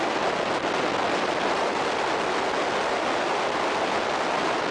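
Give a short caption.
Steady rushing wind and road noise from riding a motorcycle at road speed, with wind on the microphone covering the engine.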